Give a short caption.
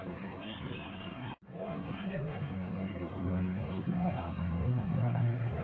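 Busy city traffic noise with people talking nearby.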